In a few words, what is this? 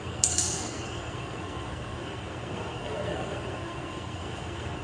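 room hum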